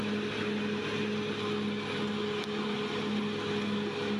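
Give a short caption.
Caterpillar D6R XL crawler bulldozer's diesel engine running steadily.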